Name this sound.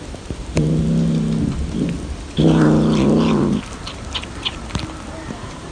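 cat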